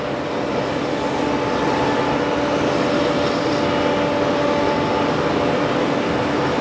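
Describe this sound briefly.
Steady mechanical drone of airport machinery.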